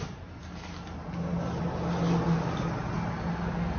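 A steady low machine hum that grows louder about a second in.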